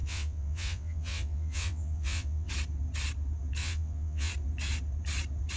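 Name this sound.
spray paint can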